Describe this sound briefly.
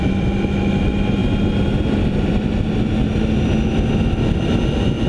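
Motorcycle cruising at steady speed: an even engine drone with a few thin whines that hold nearly steady pitch, under heavy wind rush on the microphone.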